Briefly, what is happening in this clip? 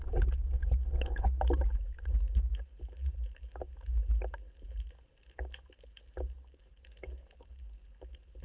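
Underwater sound through a GoPro's waterproof housing on a speargun.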